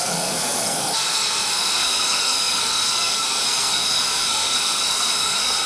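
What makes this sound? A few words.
jet engine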